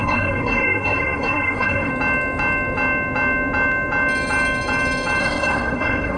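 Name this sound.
crossing bell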